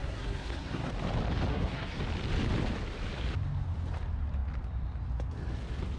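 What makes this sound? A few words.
leaves rustling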